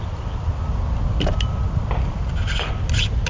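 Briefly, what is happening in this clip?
Griffin Revolution 9 9mm suppressor being reassembled by hand, its metal parts threaded and pushed back together.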